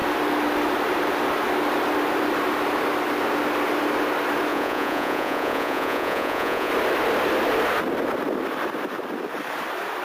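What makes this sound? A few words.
machinery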